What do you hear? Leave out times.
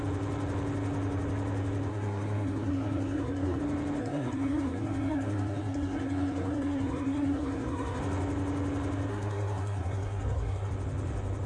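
Single-seat amphibious gyroplane's Yamaha RX1 four-cylinder four-stroke engine and pusher propeller running under power with a loud, steady drone.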